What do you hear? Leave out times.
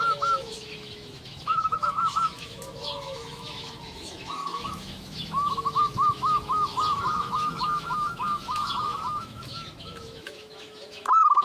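Zebra dove (perkutut) singing.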